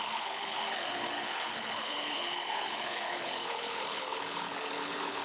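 Makita JV103D 12V brushless cordless jigsaw sawing steadily through a wooden board, the reciprocating blade cutting the wood.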